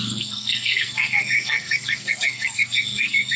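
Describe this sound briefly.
Swiftlets twittering at a nest house.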